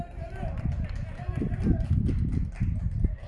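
Voices calling out on an outdoor football pitch during a youth match, in short scattered calls over a loud, uneven low rumble.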